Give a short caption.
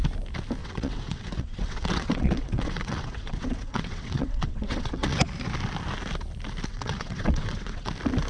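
Inline skate wheels rolling and grinding over a loose gravel road as the skater strides uphill: a steady gritty crunching with irregular crackles and small knocks.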